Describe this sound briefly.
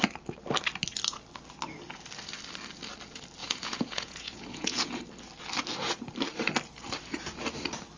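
Close-miked biting and chewing of a fried-chicken burger, yangnyeom chicken stuffed into a soft bun with cabbage slaw, with dense irregular crisp crunches.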